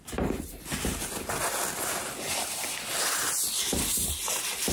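A mouthful of ham and cheese sandwich being chewed with the mouth closed: irregular soft mouth noises with a few low thumps.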